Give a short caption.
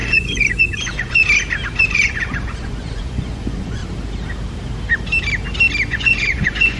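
Grey francolins (teetar) calling loudly.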